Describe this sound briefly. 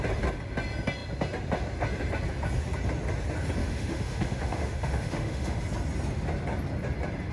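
Freight train of container flatcars rolling past close by: a loud, steady rumble of steel wheels on the rails, with a rapid run of clicks as the wheels cross the rail joints.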